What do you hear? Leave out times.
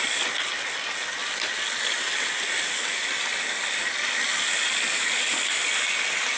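Small DC gear motors of two line-following robot kit cars whirring steadily as they drive, with a few faint clicks.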